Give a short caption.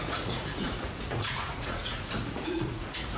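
People eating noodle soup: short wet slurps of noodles and broth.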